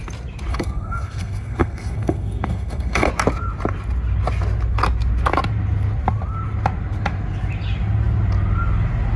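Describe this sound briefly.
Hand tools clinking and knocking against the metal parts of a brush cutter's small engine as it is taken apart: a string of sharp, irregular clicks and clanks over a low steady hum.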